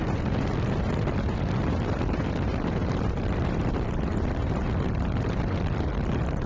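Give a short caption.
Steady low rumble of an aircraft in flight.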